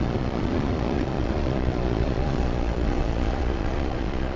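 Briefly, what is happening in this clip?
V/Line N class diesel-electric locomotive approaching and passing with its carriages.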